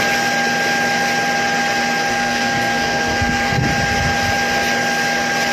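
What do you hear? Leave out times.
A steady electrical hum with a thin high whine, over a faint hiss.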